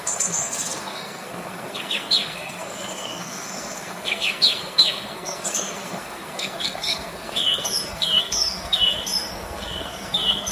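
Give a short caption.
Small rocky stream running steadily over low cascades.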